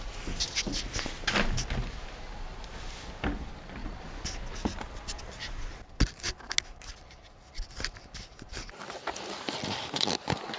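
Handling noise of a small camera being picked up and moved: rustling with scattered clicks, knocks and scrapes, the loudest a sharp knock about six seconds in.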